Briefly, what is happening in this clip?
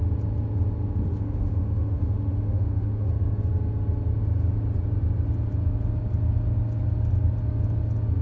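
Car engine and tyre rumble heard from inside the cabin while driving, a steady low drone.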